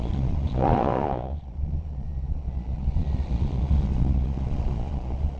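Wind buffeting an action camera's microphone in flight under a tandem paraglider: loud, gusty low rumbling with no engine.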